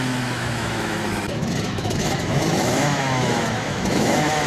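Two-stroke racing kart engines running on track, several at once, their pitch rising and falling as they rev and pass, overlapping more from about one and a half seconds in.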